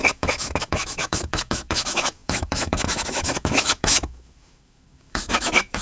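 Chalk writing on a blackboard: a fast, irregular run of short scratchy strokes. It stops for about a second a little before four and a half seconds in, then resumes briefly.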